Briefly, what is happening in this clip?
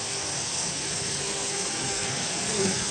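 Steady, even hiss of workshop machinery noise, with a faint constant hum underneath.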